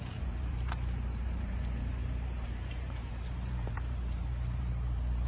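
An engine idling steadily nearby, a low, even drone that does not change, with a couple of faint ticks.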